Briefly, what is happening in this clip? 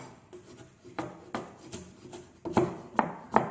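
A cleaver chopping on a thick round wooden chopping block, mincing garlic and cutting red chilies.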